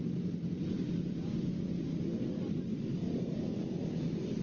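Inline-four superbike engine idling steadily, with no revving.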